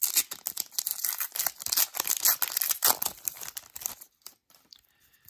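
A hockey card pack's shiny wrapper being torn open and crinkled by hand for about four seconds, then a few faint ticks as the cards are handled.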